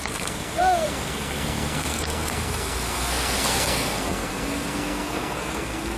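Road traffic at a busy junction heard while riding a bicycle: steady road noise with a vehicle engine slowly rising in pitch in the second half. A few light clicks and a brief squeak sound about half a second in.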